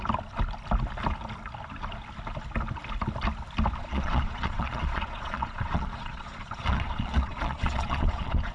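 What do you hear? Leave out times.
Kayak paddling: paddle strokes splashing and dripping water, with a steady wash of moving water and frequent sharp knocks.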